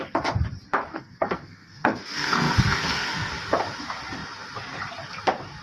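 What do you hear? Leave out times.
Raw beef being washed by hand in a bowl of water: splashes and wet knocks as pieces are handled and dropped into a large aluminium pot.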